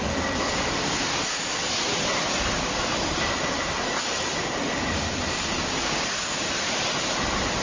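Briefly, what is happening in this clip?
The 1904 Tees Cottage two-cylinder Woolf compound rotative beam engine running in steam, a steady mechanical rumble and clatter.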